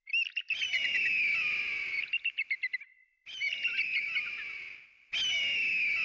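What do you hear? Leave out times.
Eagles calling: rapid runs of high, chattering chirps alternate with several long, harsh screeches, with short pauses between calls.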